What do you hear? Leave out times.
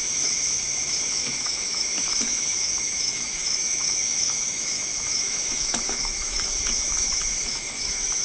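Insects trilling steadily and high, with a few sharp clicks of a metal ladle against a perforated metal strainer as ingredients are pressed in a simmering pot.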